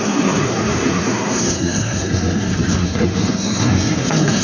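Gas torch head on a butane canister burning, its jet flame giving a steady hissing rush. A single sharp click about four seconds in.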